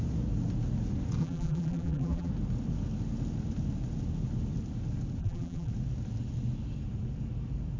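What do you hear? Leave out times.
A car's road and engine noise heard from inside the cabin, a low rumble that dies away steadily as the car slows to a stop at a red light, leaving a quieter idle hum.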